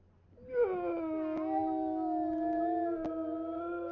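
A little girl's long, steady "oooh" howl, held at one pitch for over three seconds, starting about half a second in. Two faint clicks sound during it.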